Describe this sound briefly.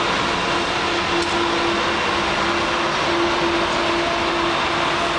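New Jersey Transit ALP-46 electric locomotive running past close by: a loud, steady whirring rush from its cooling blowers and running gear.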